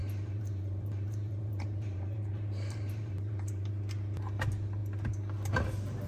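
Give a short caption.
Water poured from a metal pitcher into a steamer pot of eggs and sweet potatoes.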